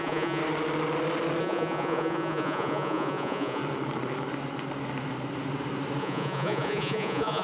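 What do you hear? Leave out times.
A pack of four-cylinder pro stock race cars accelerating together on a green-flag restart.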